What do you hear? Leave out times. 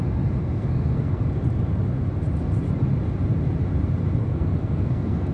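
Steady low rumble of tyre and wind noise inside a car travelling along a highway.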